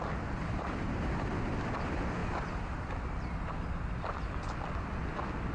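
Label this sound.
footsteps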